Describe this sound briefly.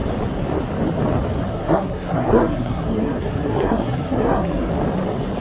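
Wind rushing over the microphone of a handlebar-mounted camera on a moving folding bike.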